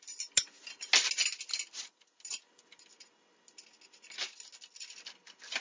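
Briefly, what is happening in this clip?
A cardboard box being opened.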